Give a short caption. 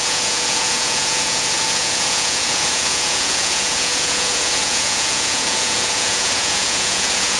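Sunflower seed hulling machinery running: a loud, steady hiss of the hullers, fans and vibrating sieves with seeds rushing through them, and faint steady hum tones that fade in and out.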